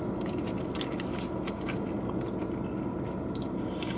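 A person chewing a mouthful of fried chicken sandwich with the mouth closed: faint, irregular clicks over a steady low hum.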